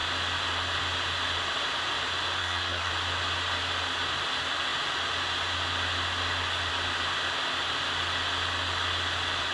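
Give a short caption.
Paint spray booth's ventilation fans drawing air, a steady loud rushing noise.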